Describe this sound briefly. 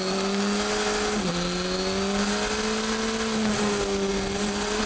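BMW S1000R's inline four-cylinder engine running under way.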